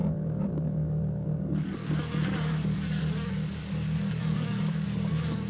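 Soundtrack of a loud, steady low drone, joined about one and a half seconds in by a dense, wavering higher layer.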